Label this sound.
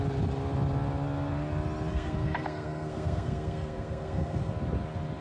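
jet ski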